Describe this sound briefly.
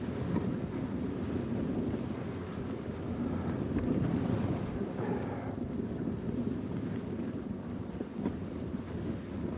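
Dog sled runners gliding over packed snow behind a husky team, a steady rushing hiss, with wind buffeting the microphone.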